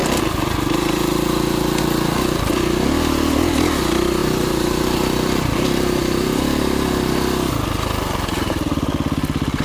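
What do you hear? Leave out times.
KTM 350 EXC-F single-cylinder four-stroke engine riding on a rocky single track, its pitch rising and falling with the throttle.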